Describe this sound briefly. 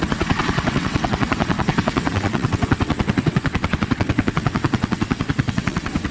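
Helicopter in flight: a rapid, even beat of rotor blades over a steady high turbine whine, growing louder.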